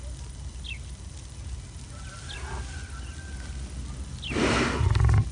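Lion sneezing: a rush of breath builds about four and a half seconds in and ends in one sharp, loud blast that cuts off suddenly.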